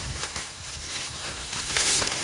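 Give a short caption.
Dry corn leaves and husks rustling and crackling as the stalks are handled and ears of corn are picked by hand, with scattered sharp crackles throughout.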